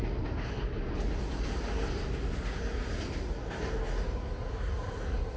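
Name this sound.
elevated train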